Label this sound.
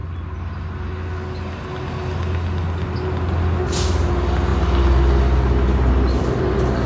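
vehicle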